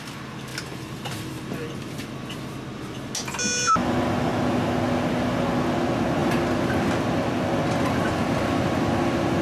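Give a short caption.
Inside a moving city bus: the steady drone of the bus's engine and running gear, with a few held hum tones.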